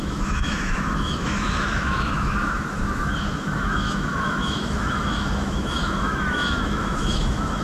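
Birds calling at sunrise: short high chirps repeated at an even pace over softer, wavering calls, with a faint steady low hum underneath.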